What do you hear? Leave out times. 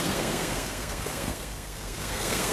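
Sea waves washing: a steady rushing hiss with a low rumble underneath, swelling and fading several times.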